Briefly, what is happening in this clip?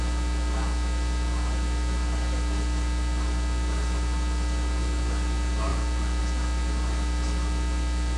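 Steady electrical mains hum on the audio feed, a low buzz with a row of even overtones and faint hiss, unchanging throughout.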